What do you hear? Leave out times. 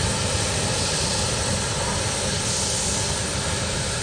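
Orenstein & Koppel narrow-gauge steam locomotive train running, heard from on board as a loud, steady rumble with wind on the microphone.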